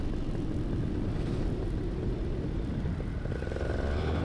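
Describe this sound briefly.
Paramotor engine and propeller throttling down.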